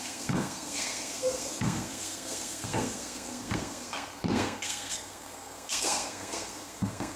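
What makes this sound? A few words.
footsteps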